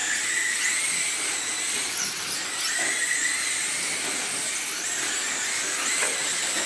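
Several radio-controlled race cars running laps, their motors making a steady high whine that drifts slightly in pitch as they speed up and slow down.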